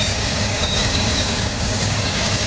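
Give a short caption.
Intermodal freight train of double-stack container cars and trailer flatcars passing close by: a steady, loud rumble and rattle of steel wheels on the rails, with thin high-pitched wheel squeal over it.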